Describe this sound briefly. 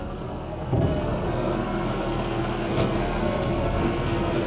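Farm tractor engine running steadily while the tractor drives.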